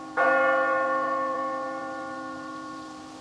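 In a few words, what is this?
church bell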